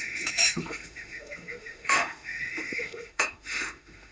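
Metal spoon stirring thick curry gravy in a metal kadai, scraping and striking the pan's side with a few sharp clinks, the loudest about two seconds in.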